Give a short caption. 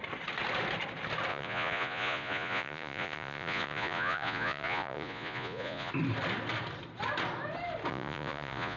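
Zebra doves (perkutut) cooing in aviary cages, calls coming on and off.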